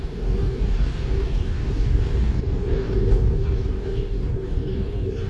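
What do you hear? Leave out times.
Wind buffeting the microphone of a camera riding on a moving bicycle.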